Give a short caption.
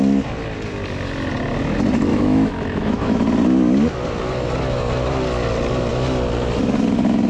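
Dirt bike engine under way on a trail, revving up and easing off over and over as the throttle opens and closes.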